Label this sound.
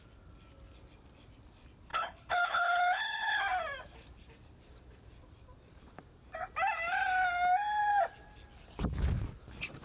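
rooster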